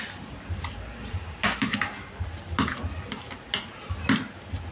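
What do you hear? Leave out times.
Metal fork clinking and scraping against a bowl while tossing chopped tomatoes and red onion.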